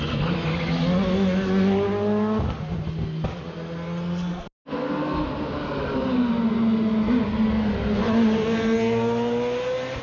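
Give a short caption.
Rally car engine at high revs on a special stage, the note climbing and dropping as the car accelerates and changes gear.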